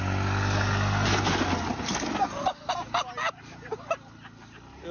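A small scooter engine runs steadily, then dies away about two seconds in. A scatter of sharp knocks and clatters follows.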